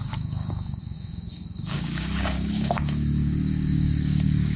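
Stones clicking and knocking together as a hand searches among wet rocks on a stream bank, with one sharp knock about two and a half seconds in. A steady low hum runs underneath and grows a little louder about one and a half seconds in.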